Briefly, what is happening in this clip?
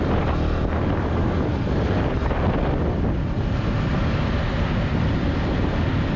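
Yamaha R15's single-cylinder engine running at low city speed, heard from the bike itself.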